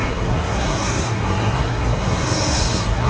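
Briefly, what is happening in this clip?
Close-up eating sounds: chewing and mouth noises over spicy stir-fried chicken sundae.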